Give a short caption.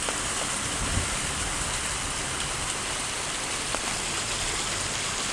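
Steady rush of water falling from a backyard koi-pond waterfall into the pond.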